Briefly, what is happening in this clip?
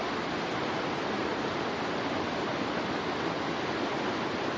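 Steady, even rushing noise like running water.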